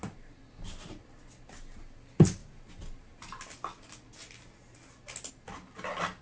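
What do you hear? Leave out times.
Handling of trading-card packaging.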